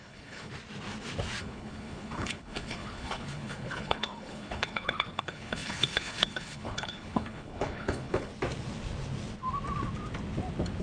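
Bricks and mortar being worked by hand: a run of sharp clicks and knocks as clay bricks are set and tapped into place, over a steady low rumble. A few short whistled notes come near the end.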